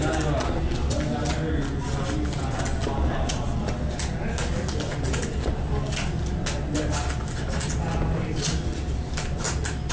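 Trading cards and clear plastic card sleeves being handled close to the microphone: scattered light clicks and rustles over a steady low hum.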